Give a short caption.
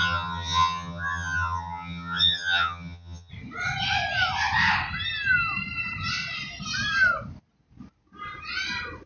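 Newborn kittens mewing over and over in short, thin, high cries that rise and fall, several overlapping at once.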